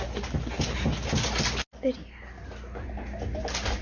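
Heavy cream sloshing in a glass jar shaken hard by hand, a fast run of sloshes and knocks. It cuts off abruptly about two seconds in, stays quieter for a while, and the shaking sounds come back near the end.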